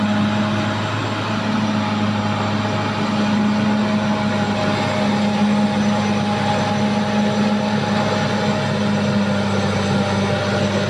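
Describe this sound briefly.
Caterpillar D6R XL bulldozer's diesel engine running steadily under load as the dozer pushes soil with its blade.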